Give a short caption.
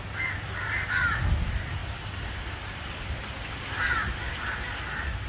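Birds calling in repeated series of short notes throughout, over a low steady rumble.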